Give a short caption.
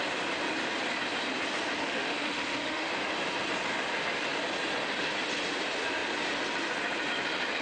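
Freight cars of a passing manifest train rolling by: a steady, loud rumble and clatter of steel wheels on the rails that does not let up.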